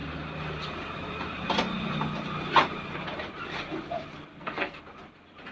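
A small boxed toy being handled: a few sharp clicks and knocks of the box and its packaging, over a faint steady hum.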